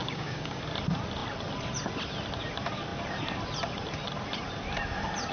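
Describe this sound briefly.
Birds calling in a tree: many short, sharp high chirps, with a busy chatter in the first part.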